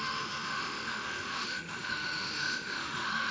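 Wood lathe running with a narrow parting tool cutting into a spinning mahogany spindle to form a tenon: a steady motor whine under a hiss of cutting that swells and eases as the tool goes in.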